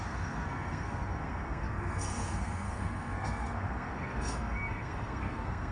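Steady low rumble and hiss of background noise, with a few faint ticks.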